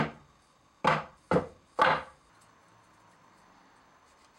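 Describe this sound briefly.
Workshop handling sounds: a series of sharp knocks of wooden boards and tools being set down and moved.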